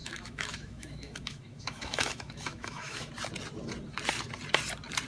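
Colour pencils being handled in their box: a run of small clicks, rattles and rustles, with sharper clicks about two seconds in and again near the end.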